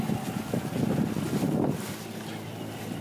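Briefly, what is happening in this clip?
Bow wave of a sailboat under sail rushing and splashing along the hull, with wind buffeting the microphone.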